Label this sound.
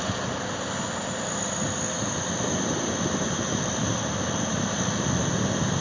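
bulldozer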